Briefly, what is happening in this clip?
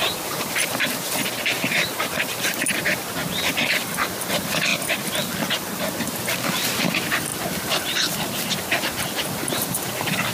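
Two dogs playing: panting and scattered short play noises as they roll and wrestle on grass.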